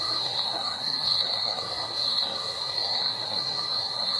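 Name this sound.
insects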